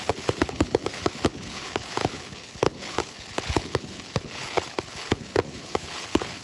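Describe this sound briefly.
Aerial fireworks going off in a dense, rapid barrage of bangs and crackles.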